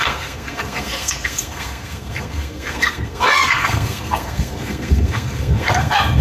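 Paper towel rubbing and buffing the painted bed of a Singer Featherweight sewing machine, an irregular swishing with a short rising squeak about halfway through.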